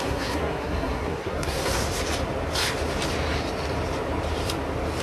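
Pages of a large book turned and smoothed by hand: faint paper rustling with a few short, crisp flicks as leaves flip over, over a low steady hum.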